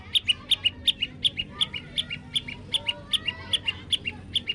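Common tailorbird singing a fast, even run of short double notes, a high note followed by a slightly lower one, about three pairs a second, breaking off near the end.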